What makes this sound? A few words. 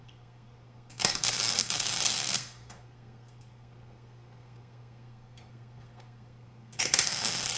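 welder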